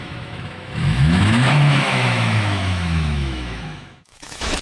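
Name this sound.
car engine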